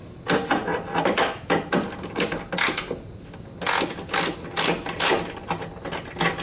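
Socket ratchet with a 10 mm socket clicking through repeated short strokes as it unthreads bolts, about two a second with a brief pause midway.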